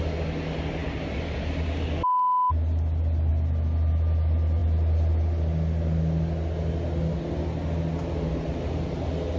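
A loud, steady low rumble with hiss runs throughout. About two seconds in, it cuts out for a short single-pitched beep, an edit marker at the cut to the replay, and then comes back.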